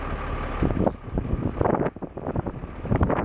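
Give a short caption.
Cummins 5.9-litre inline-six turbo diesel of a Freightliner FL70 truck idling steadily, with irregular thumps and crackles throughout.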